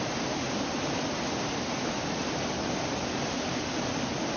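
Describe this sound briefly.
Waterfall water crashing and churning over rocks close by: a steady, unbroken rush.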